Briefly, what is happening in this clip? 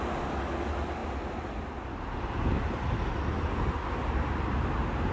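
Road traffic on a busy road under a concrete flyover: cars driving past one after another, a steady rush of tyres and engines with a low rumble that swells and eases as vehicles come and go.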